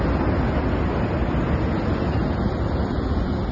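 Loud, steady rushing of the Teesta River in flood, a wide muddy torrent of water.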